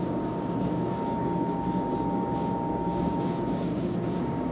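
A cloth wiping oil-based finish onto a hardwood box, heard as repeated soft swishing strokes. A steady high hum runs under it.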